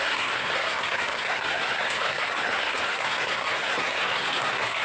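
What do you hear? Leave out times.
Heavy rain falling steadily on the hut's roof, a dense even hiss.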